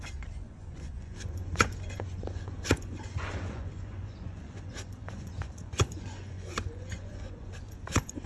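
A heavy cleaver-style hoof blade chopping and slicing down through a donkey's hoof wall against a wooden stool, with about four sharp cracks and several lighter clicks as slivers of horn split off.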